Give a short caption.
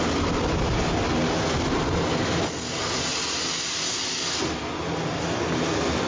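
Automatic toilet-roll band saw and rewinding line running with a steady machine hum and rattle.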